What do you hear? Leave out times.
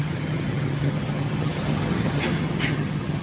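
Steady low rumble of road traffic or a running vehicle engine.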